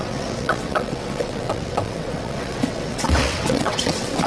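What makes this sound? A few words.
table tennis ball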